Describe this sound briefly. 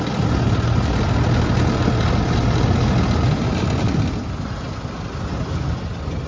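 Swaraj tractor's diesel engine running under the driver's seat as the tractor drives, getting louder and softer with the throttle.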